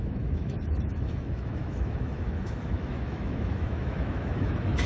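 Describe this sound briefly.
Steady low roar of fast-flowing floodwater rushing down a street.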